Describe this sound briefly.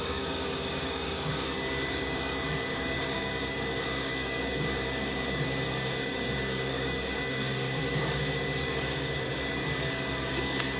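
Small wood lathe running steadily with a high whine as a turning tool cuts a resin pen blank, peeling off long stringy shavings.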